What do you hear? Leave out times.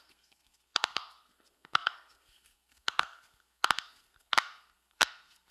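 Silicone pop-it fidget toy held close to the microphone, its bubbles pressed in one after another.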